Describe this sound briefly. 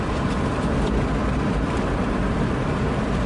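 Steady road and engine noise heard inside a moving car's cabin: an even, deep rumble that stays level throughout.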